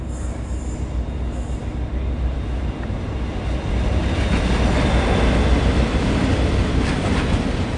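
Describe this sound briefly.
A train running on the rails.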